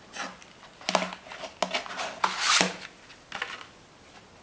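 Hands handling and turning over a metal steelbook Blu-ray case on a wooden floor: scattered light taps and clicks, with a brief sliding rustle about two and a half seconds in.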